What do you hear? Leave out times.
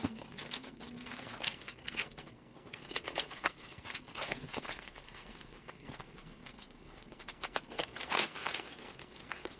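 Cardboard parcel being opened and plastic-wrapped foam packaging unwrapped and handled: irregular crinkling, tearing and rustling of plastic film with scattered clicks and knocks.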